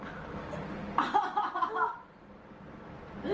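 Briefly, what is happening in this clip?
A woman's disgusted vocal reactions to a foul-tasting digestion shot she has just swallowed.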